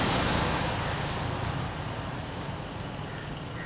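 Outdoor noise of a passing motor vehicle, loudest at the start and fading steadily as it moves away.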